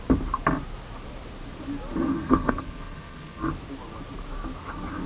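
Scattered knocks carried through a canoe's hull as it is paddled, about six over a few seconds, some in close pairs, over steady water noise.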